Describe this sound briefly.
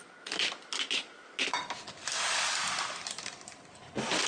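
Metal food cans clinking and knocking as they are set down and stacked in a plastic basket. Plastic food packaging crinkles.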